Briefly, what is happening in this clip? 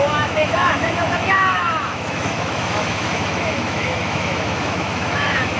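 Whitewater of a river rapid rushing steadily.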